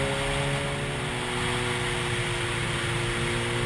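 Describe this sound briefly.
Yamaha FZ1's inline-four engine running under way over steady wind rush.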